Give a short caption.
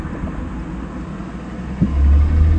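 Turbocharged Mazda MX-5 NC 1.8 four-cylinder heard from the engine bay while driving: engine and intake noise that swells and eases with the throttle.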